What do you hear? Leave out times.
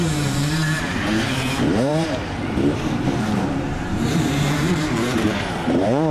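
Enduro dirt bike engines revving hard, their pitch rising and falling with repeated bursts of throttle.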